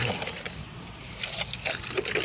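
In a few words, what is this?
bleating animal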